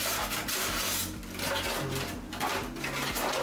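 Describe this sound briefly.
Cardboard and foam packaging being handled: a white packaging insert is lifted off the boxed iMac, rubbing and scraping against the cardboard box and the protective cover, with a few sharp knocks.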